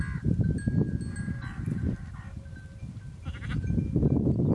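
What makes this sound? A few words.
sheep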